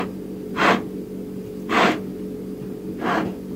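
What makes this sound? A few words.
hands on dough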